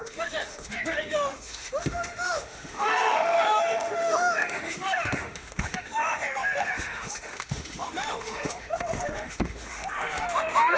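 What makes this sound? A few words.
people shouting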